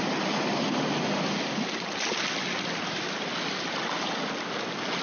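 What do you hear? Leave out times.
Steady rushing of a swollen, muddy river in flood pouring through rapids and standing waves.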